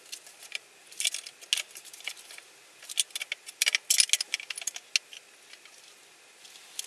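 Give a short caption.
Scattered light clicks, taps and metallic clinks of marking out timber by hand: a steel tape measure, a metal combination square and a pencil picked up and set down on a table saw top, with pine boards knocked and shifted.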